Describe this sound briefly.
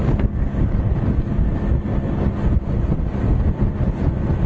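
Tiller-steered outboard motor driving a small open fishing boat at speed, with a steady engine drone under loud rushing of water and spray as the hull pounds through choppy waves, and wind on the microphone.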